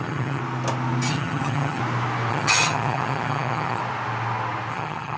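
Kitchen handling sounds at a steel counter: light clinks of utensils and steel containers, with one brief sharp clatter a little under three seconds in, over a steady low machine hum.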